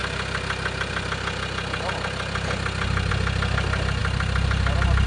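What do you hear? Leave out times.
Off-road 4x4 engine running steadily at low revs.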